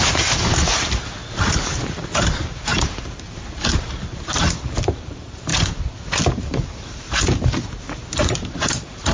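Clothes hangers clicking and scraping along a rail as hanging shirts are pushed about, with fabric rustling: about a dozen irregular sharp clicks.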